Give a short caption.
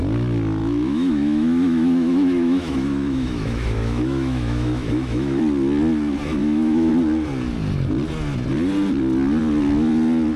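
GasGas 450 motocross bike with a built race engine, its single-cylinder four-stroke ridden hard.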